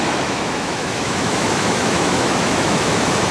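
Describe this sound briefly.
The fast-flowing Bhagirathi, the upper Ganges, rushing over its rocky bed.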